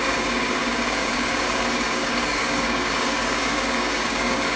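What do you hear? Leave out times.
Home-movie film projector running steadily, its motor and film mechanism giving a continuous, even mechanical sound.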